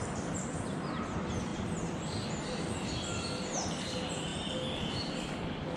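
Birds chirping in repeated short, high, downward-sweeping calls over a steady outdoor hiss, with one sharp click near the end.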